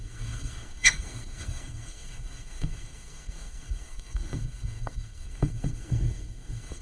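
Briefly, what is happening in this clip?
A bare hand rubbing across a whiteboard, wiping off marker writing in irregular strokes.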